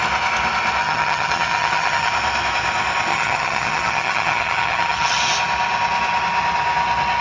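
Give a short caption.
Model diesel locomotive's onboard sound running a steady diesel engine sound as the train rolls past on the track, slowly getting quieter.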